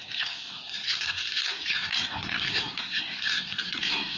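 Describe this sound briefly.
A spoon scraping and tapping in a small plastic cup and at the mouth of a plastic bottle, with plastic crinkling: a run of irregular clicks and scrapes.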